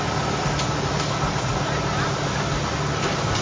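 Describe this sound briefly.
A steady low machine hum, with people talking in the background and a few light clicks.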